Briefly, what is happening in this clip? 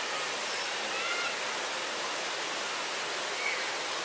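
Steady outdoor hiss of wind, with a few faint, short high chirps.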